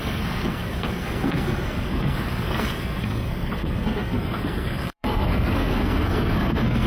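Wind buffeting the microphone and the sea rushing around a boat, a steady low rumbling noise with a few faint clicks. It cuts to a split second of silence about four and a half seconds in, then comes back a little louder.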